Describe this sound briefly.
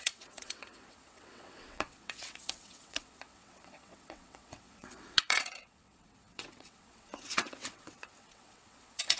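Craft tools tapping, clicking and scraping on card and a cutting mat as the corners of a card-covered chipboard piece are pushed in with a bone folder and a metal stylus.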